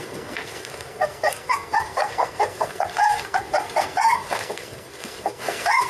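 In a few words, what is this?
puppy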